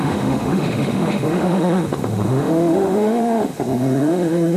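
Subaru Impreza rally car's turbocharged flat-four engine revving hard at speed, its pitch rising and falling through gear changes, with a brief sharp break in the sound about three-quarters of the way in.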